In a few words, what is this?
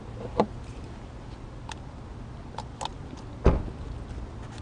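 hand tools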